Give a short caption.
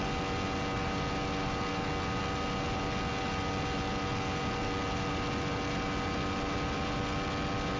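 Yamaha MT-10's crossplane inline-four engine held flat out near top speed, about 295 km/h: a steady, unchanging note with a heavy rush of wind over the bike.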